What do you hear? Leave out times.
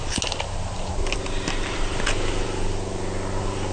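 Several sharp metal clicks and knocks as a holder carrying smouldering ignition paper is fitted and screwed into the side of a Field Marshall single-cylinder two-stroke diesel's cylinder head, ready for starting.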